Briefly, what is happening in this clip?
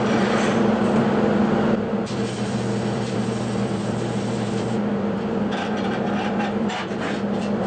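Stick (arc) welding with a 7018 electrode on steel plate: the steady crackle and hiss of the arc over the hum of the welding machine.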